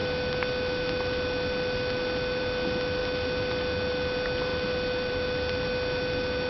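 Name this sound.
tone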